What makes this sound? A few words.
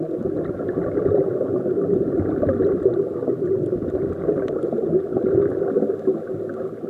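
scuba bubbles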